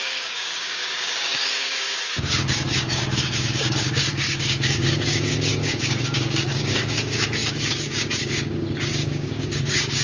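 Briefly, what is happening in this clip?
Angle grinder with a sanding disc running against the steel axe head with an even hiss.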